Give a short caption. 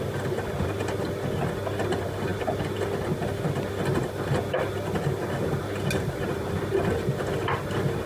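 Bosch Maxx WFO3274EX front-loading washing machine tumbling a 40 °C colour wash: the drum motor runs with a steady hum and whine, with scattered clicks and knocks from the laundry turning in the drum.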